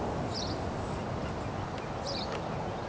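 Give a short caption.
A Spotted Draft/Thoroughbred cross mare trotting on sand footing, her hoofbeats a few soft thuds over a steady outdoor hiss.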